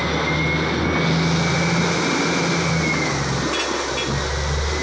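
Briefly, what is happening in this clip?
Tractor-mounted borewell drilling rig at work: the tractor engine running steadily under load with a hiss and a wavering whine from the rig.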